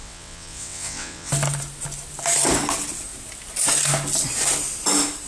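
Hand tools being handled on a workbench: a few sharp clinks and rattles of metal pliers, the loudest about two seconds in, as long bent-nosed pliers are picked up and worked into a strimmer's plastic fuel tank.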